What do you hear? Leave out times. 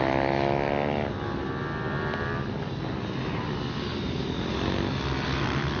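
Several pit bike engines racing round a circuit, their pitch rising and falling as the bikes accelerate, change gear and pass.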